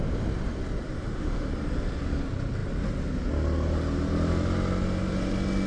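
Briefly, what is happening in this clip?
Yamaha MT-15's 155 cc single-cylinder engine running under a riding motorcycle.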